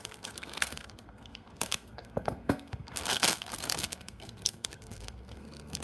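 Foil blind-bag packet crinkling as it is handled and pulled open by hand, in irregular crackles that are loudest a little past halfway through.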